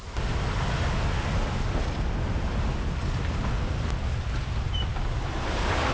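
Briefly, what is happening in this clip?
Rushing water from a sailboat's hull and bow wave.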